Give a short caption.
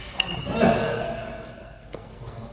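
Badminton rally in a large echoing hall.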